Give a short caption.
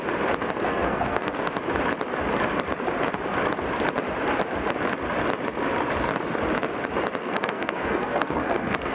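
Aerial fireworks bursting overhead in a dense, continuous barrage.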